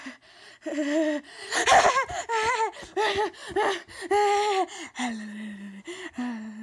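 A child's voice making wordless vocal sounds: gasps and high, wavering cries, then three short, low, level hums near the end.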